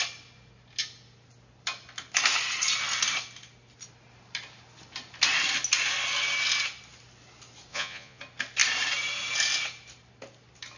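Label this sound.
power tool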